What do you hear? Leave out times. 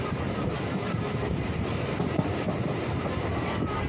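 Passenger train running along the track, heard from inside the coach: a steady low rumble of wheels on rails with a few faint clicks.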